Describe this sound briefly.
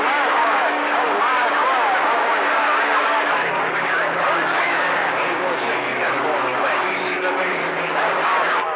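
CB radio receiving channel 28 (27.285 MHz): voices of long-distance skip stations come through static and distortion, too garbled to make out, with steady tones humming under them.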